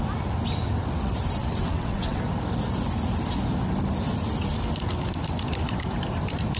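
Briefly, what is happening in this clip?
Outdoor-style ambience: a steady hiss under a thin high whine.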